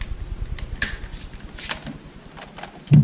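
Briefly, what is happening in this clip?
Hand ratchet clicking as a bolt in the engine bay is turned, mixed with knocks and clatter from the tool and hands on metal and plastic parts.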